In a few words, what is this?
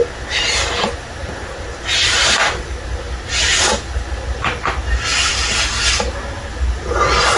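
turkey baster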